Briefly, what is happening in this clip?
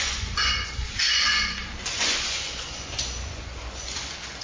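Several sharp knocks and clinks at irregular intervals, some ringing briefly.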